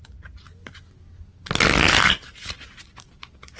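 A deck of tarot cards being shuffled: a short, dense riffle of under a second about one and a half seconds in, with light card clicks and taps before and after it.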